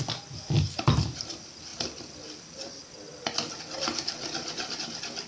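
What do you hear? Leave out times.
Wooden spoon stirring slime in a ceramic bowl as borax water is mixed into the glue.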